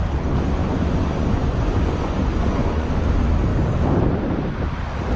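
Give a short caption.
Taxi driving through city streets, partly over cobblestones: a steady low rumble of tyre and engine noise with wind buffeting the microphone.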